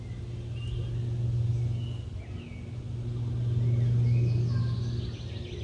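A steady low motor hum that swells louder about three and a half seconds in and then eases off, with small birds chirping now and then.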